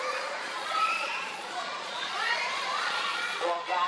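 A group of boys shouting and talking over one another, many voices overlapping at once, with one nearer voice standing out near the end.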